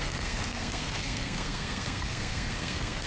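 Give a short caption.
Steady rain falling, a constant even hiss with scattered small drip ticks.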